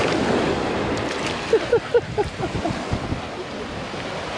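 Shallow surf washing up over the beach, a steady rush of water. About one and a half seconds in there is a quick run of short, falling squeaky calls.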